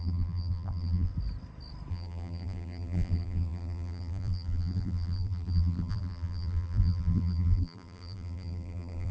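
Crickets chirping in a steady rhythm, about three to four chirps a second, over a louder low rumbling noise on the microphone that drops out suddenly about seven and a half seconds in.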